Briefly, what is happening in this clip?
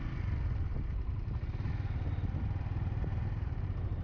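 Suzuki Volty 250's single-cylinder engine running steadily at a constant speed, with no revving.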